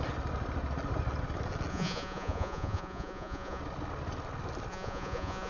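Wind buffeting the microphone: a steady, uneven low rumble.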